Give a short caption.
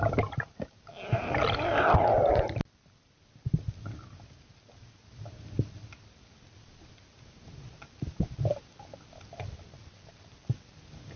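Muffled underwater noise heard by a night diver's camera.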